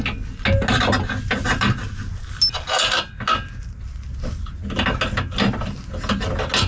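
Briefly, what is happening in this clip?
Hand ratchet clicking in short, irregular runs of strokes, with a few sharper metal knocks, as the factory bolt is run into the Jeep's lower control arm mount.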